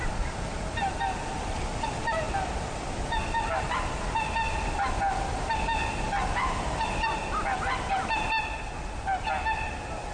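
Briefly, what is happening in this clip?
Two swans calling in flight: repeated honking, bugle-like calls, often in quick pairs and runs, over a steady background hiss.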